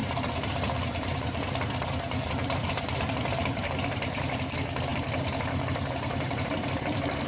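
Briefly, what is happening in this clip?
Engine of a pro-street 1969 Chevrolet Chevelle idling with a steady, deep rumble as the car creeps along at low speed.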